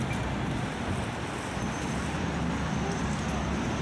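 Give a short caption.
Tatra T3 tram in motion, heard from on board: a steady low rumble of wheels on rails and running gear that grows gradually louder.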